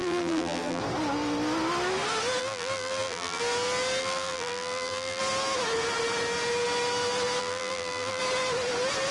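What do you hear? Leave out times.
Honda-engined Formula One car at high revs heard from the cockpit.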